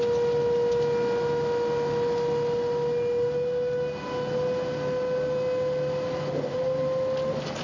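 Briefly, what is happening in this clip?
A steady high whine from the Mud Dog 1200 hydro excavator truck's machinery during unloading, over a low, evenly pulsing running hum.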